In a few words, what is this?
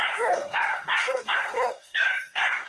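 dog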